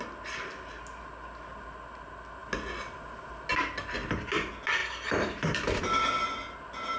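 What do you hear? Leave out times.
Metal cutlery clinking and scraping against a metal baking tray as a baked egg tart is cut and a piece lifted out.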